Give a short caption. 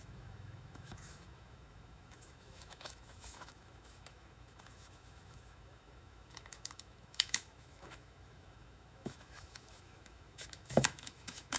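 Vinyl LP jackets in plastic outer sleeves being flipped through by hand: scattered soft clicks, taps and crinkles of plastic as each record is tipped forward.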